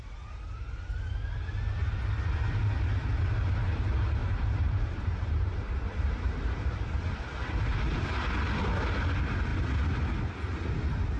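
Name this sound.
airplane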